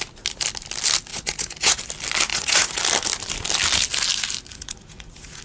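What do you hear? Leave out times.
Foil trading-card pack wrappers crinkling and tearing as the packs are handled and ripped open.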